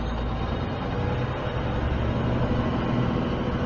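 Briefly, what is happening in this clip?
Vehicle engine rising in pitch as it accelerates.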